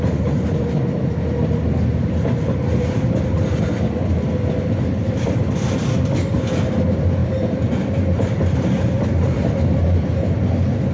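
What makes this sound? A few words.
freight train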